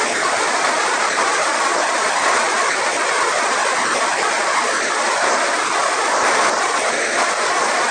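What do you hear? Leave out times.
Kadıoğlu Nutmec 180E green-walnut hulling machine running with a batch of walnuts churning in its drum, giving a steady rushing noise.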